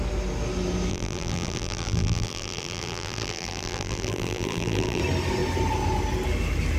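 West Midlands Railway electric multiple unit running in alongside the platform, its wheels rumbling and a high motor whine slowly falling in pitch as it slows. A single loud low thump about two seconds in.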